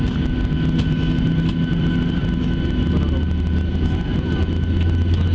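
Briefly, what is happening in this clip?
Cabin noise of a Boeing 737-700 taxiing on its CFM56-7B jet engines: a steady low rumble with a constant high whine.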